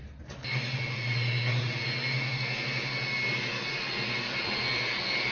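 Handheld electric buffer with a foam pad, started about half a second in and then running steadily while buffing old truck paint, with an even whine and hum.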